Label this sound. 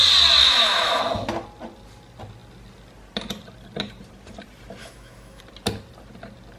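mini lathe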